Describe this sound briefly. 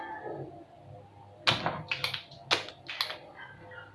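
Spring-loaded desoldering pump (solder sucker) being cocked and fired while desoldering a capacitor from a CRT TV circuit board: a series of sharp, irregularly spaced clicks and snaps.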